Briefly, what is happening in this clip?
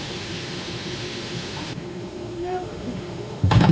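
Shrimp sizzling in a hot pan.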